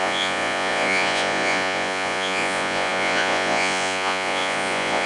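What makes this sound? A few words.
passenger train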